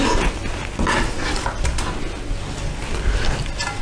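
Kitchen knife cutting through an onion and knocking on a wooden chopping board, a few faint, scattered knocks.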